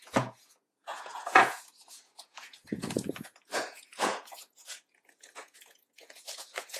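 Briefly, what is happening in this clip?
A cardboard shipping box and its packing tape being handled and picked open by hand: irregular scraping, crinkling and tearing.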